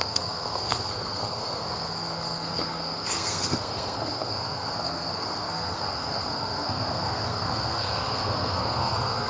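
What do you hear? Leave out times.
A steady, high-pitched insect trill.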